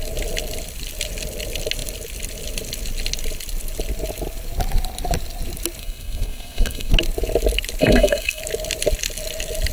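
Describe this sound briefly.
Muffled underwater water noise picked up by a submerged camera, a dull steady wash of sound with louder gurgling swishes now and then.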